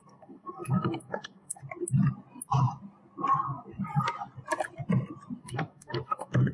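Typing on a computer keyboard: an irregular run of quiet key clicks and soft thumps.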